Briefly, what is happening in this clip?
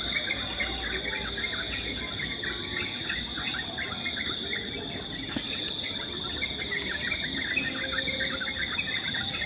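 A busy chorus of many small birds chirping in quick, short calls, over a steady high-pitched drone of insects.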